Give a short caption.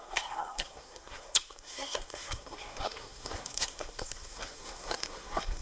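Close-miked eating: a person biting and chewing a mouthful of food, with many small clicks and mouth noises.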